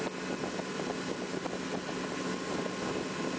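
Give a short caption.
Ilyushin Il-76's four Soloviev D-30KP turbofan engines running steadily at high power during the take-off run, heard from inside the aircraft as a loud, even engine noise with a low steady hum.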